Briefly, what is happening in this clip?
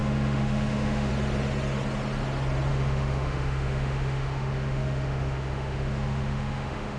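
Road traffic on a busy city street.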